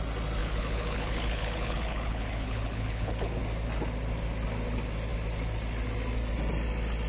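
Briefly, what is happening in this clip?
Hitachi crawler excavator's diesel engine running steadily with a deep hum.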